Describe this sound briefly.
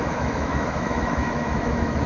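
John Deere 8760 articulated tractor's six-cylinder diesel engine running steadily as the tractor drives past and away.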